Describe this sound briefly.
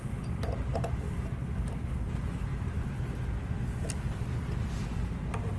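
A steady low hum from the workshop background, with a few faint, short metallic clicks scattered through it: a hex-bit torque wrench turning the set screws on the side of a steel linear-guide carriage.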